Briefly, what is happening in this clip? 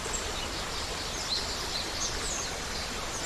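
Creek water running steadily.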